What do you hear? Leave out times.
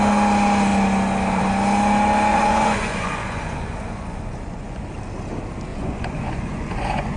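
Pickup truck engine revved hard and held at high revs while its wheels spin in deep snow, with a steady higher whine over the engine note.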